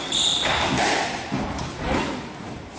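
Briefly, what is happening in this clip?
Squash rally.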